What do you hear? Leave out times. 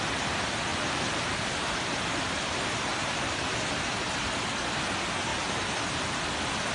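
Waterfall, a drop of about 50 metres, rushing steadily as an unbroken wash of water noise.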